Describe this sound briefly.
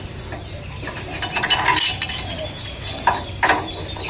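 A hand wrench working the nuts on a power tiller's metal wheel hub: irregular sharp metallic clicks and knocks, some ringing briefly, with short quicker runs of clicking.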